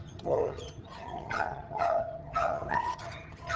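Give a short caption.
Shelter dogs barking, a run of about seven barks at uneven intervals.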